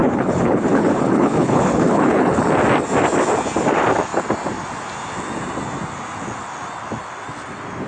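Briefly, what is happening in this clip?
Buzz of a Parkzone UM P-51D micro RC plane's small electric motor and propeller in flight, mixed with gusting wind.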